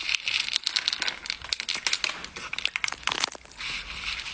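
A cat crunching dry kibble from a plastic bowl while scooping pellets with its paw: a dense, rapid run of small crunches and clicks.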